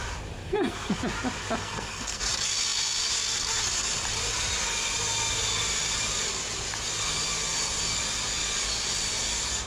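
Small electric remote-control drift car running across a smooth floor: a steady high-pitched motor whine with a hiss of tyres sliding on the floor, loudest about two and a half seconds in. A few short squeaks come about half a second in.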